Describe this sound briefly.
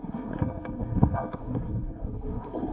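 Small outboard motor on an inflatable boat running.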